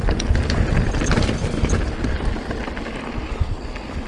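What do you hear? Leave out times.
Mountain bike riding over a rocky gravel trail: tyres crunching on loose stones and the bike rattling over rocks, with wind buffeting the microphone.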